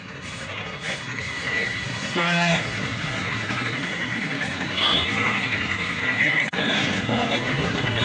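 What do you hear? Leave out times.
Background chatter of a crowd of voices.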